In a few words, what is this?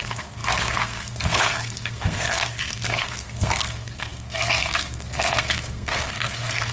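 hand mixing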